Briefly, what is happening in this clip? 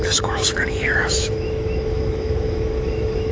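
A small utility vehicle's motor running with a steady hum.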